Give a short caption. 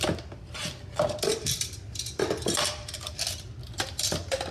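Scattered clattering and knocking of a toy mini wheelie bin gripped in a metal grabber and tipped into a plastic tub: irregular clicks and rattles of plastic and metal.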